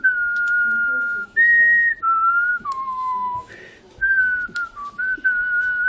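A person whistling a slow tune: clear single notes held for up to a second or so, stepping up and down in pitch.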